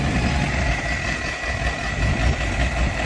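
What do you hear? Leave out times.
Engine of a wheeled highway pile driver running steadily as the machine drives about.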